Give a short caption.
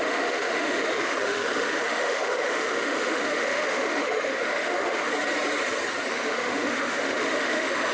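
Several Caterpillar 320-series hydraulic excavators running steadily as they dig, their diesel engines and hydraulics giving a continuous mechanical noise.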